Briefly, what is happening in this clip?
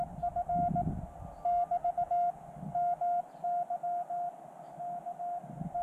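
Morse code (CW) from a portable amateur radio transceiver: a single steady beep keyed on and off in dots and dashes.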